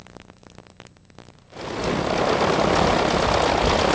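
Propeller engine of a light bush plane running steadily, fading in about two seconds in.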